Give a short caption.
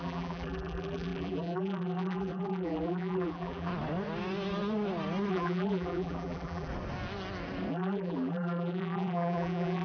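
Yamaha YZ125's two-stroke single-cylinder engine under hard riding, loud and continuous, its pitch climbing and dropping back again and again as the throttle opens and closes.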